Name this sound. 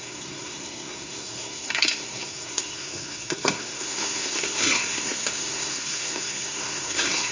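frying food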